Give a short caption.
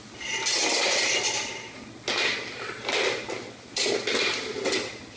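Plastic pull toys clattering and rattling as they are jerked by their strings across a hard hearth and floor, in a handful of short bursts with quiet gaps between.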